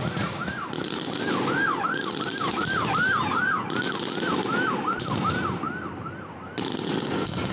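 Aerial fireworks going off in a string of loud crackling volleys. Under them an emergency vehicle's siren yelps, rising and falling two or three times a second, and dies away near the end as a last loud volley breaks.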